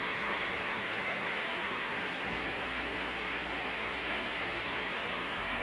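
Heavy typhoon rain and rushing floodwater: a loud, steady hiss.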